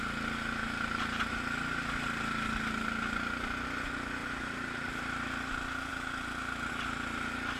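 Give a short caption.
Allis-Chalmers HB-112 garden tractor engine running steadily while powering a 48-inch Sweepster rotary broom sweeping snow, with a steady high whine over the engine note.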